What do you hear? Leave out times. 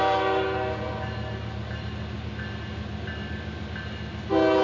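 Norfolk Southern GE ES44DC diesel locomotive's air horn sounding four blasts, long, long, short, long: the standard grade-crossing signal. A steady diesel engine drone runs under the horn and grows slowly louder as the train approaches.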